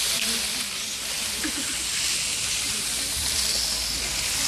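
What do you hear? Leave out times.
About forty homemade cardboard-tube rain sticks tilted together, their fill pouring through in a dense, steady rushing hiss.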